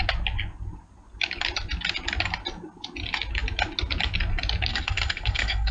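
Typing on a computer keyboard: a few keystrokes, a short pause, then two longer runs of rapid keystrokes with a brief break between them.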